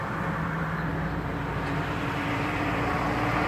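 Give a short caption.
Steady low engine rumble of motor traffic.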